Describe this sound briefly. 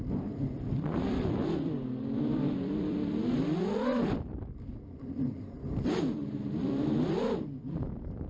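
A 7-inch FPV quadcopter's Cobra 2207 2300KV brushless motors spinning Gemfan 7038 props, heard from the onboard camera.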